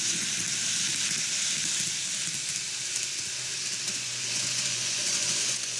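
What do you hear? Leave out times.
N-gauge model electric trains running on TOMIX plastic-roadbed canted track: a steady hissing rattle of small metal wheels rolling on the rails, with a faint low hum from the model's motor that comes and goes.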